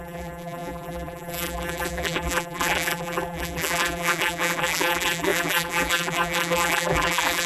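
Scissors cutting through a sheet of paper in a quick run of snips, starting about one and a half seconds in, cutting a strip off the sheet.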